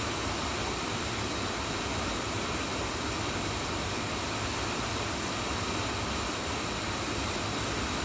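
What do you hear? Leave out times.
Steady, unbroken rushing of a river's whitewater standing wave at high flow, loud and unchanging throughout.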